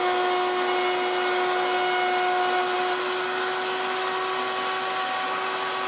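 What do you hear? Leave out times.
Table-mounted router motor spinning up to a steady high whine.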